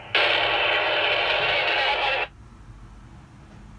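Two-way radio (walkie-talkie) giving a burst of static for about two seconds, starting and cutting off abruptly, over a faint steady low hum.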